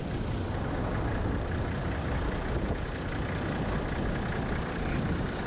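A 4x4 vehicle running steadily, heard as a constant low noise that holds even throughout.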